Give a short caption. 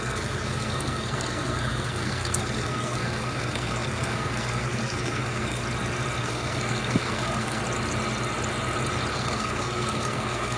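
Aquarium filtration.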